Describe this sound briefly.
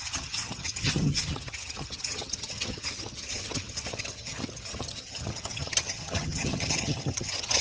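Footsteps and a dog's paws crunching and rustling through dry fallen leaves on a dirt trail, a steady crackle broken by a couple of low rumbles.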